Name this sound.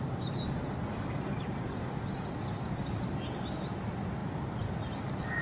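crow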